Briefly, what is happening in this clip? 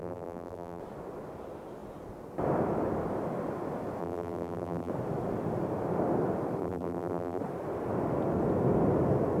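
Cumbre Vieja volcano erupting from its lava fountains.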